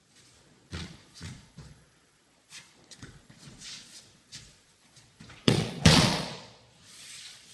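Aikido partners' bare feet stepping and stamping on tatami mats, with a few knocks early on. About five and a half seconds in come two heavy thuds as the attacker is thrown down onto the mat.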